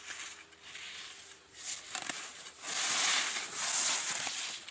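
Slalom skis carving turns on spring snow: the edges scrape and hiss in surges, one per turn, loudest about three to four and a half seconds in as the skier passes close by. A few short clicks come early on.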